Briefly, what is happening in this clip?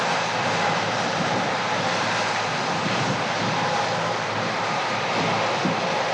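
Steady drone of a John Deere 8820 combine's diesel engine and threshing machinery running under load while harvesting soybeans.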